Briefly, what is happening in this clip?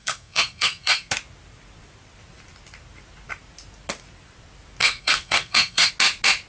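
Light, rapid tapping on the spindle and ball bearings of a Sony EDV-5000 VCR head drum, seating the bearing in the drum.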